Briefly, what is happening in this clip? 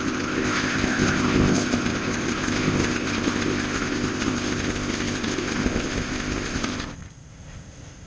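Small electric motor and wheels of a Magic Tracks RC car running steadily along flexible toy track, heard from a camera riding on it as a continuous whirring rattle.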